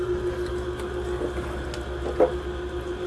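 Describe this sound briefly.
Breville Big Squeeze masticating slow juicer running, its motor and auger giving a steady low hum as it presses the produce.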